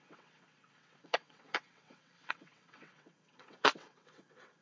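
A few brief clicks and light rustles of items and packaging being handled, four in about three seconds, the loudest near the end.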